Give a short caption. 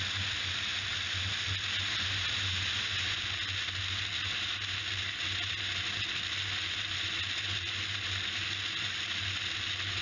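Large aircraft heard from a camera by its landing gear: rushing airflow and engine noise building as it lifts off the runway.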